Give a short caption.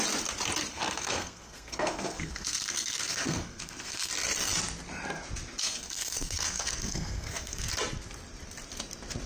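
A hammer knocking old fiberglass off a wing's tubular metal spar: many sharp knocks, irregular, mixed with the cracking and crunching of the fiberglass as it breaks and pops away. The fiberglass is only lightly bonded and comes off with a few hits.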